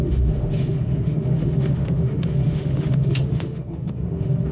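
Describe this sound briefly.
Inside a moving Thalys high-speed train.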